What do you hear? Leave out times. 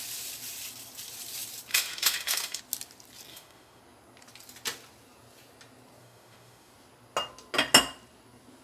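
Stainless steel cooking pot and glass lid clinking and knocking in a scattered run of sharp strikes.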